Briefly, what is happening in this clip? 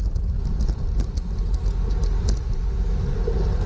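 Wind rushing over the microphone of a GoPro on a racing bicycle riding at speed in a criterium pack: a loud steady rumble, with scattered sharp clicks throughout.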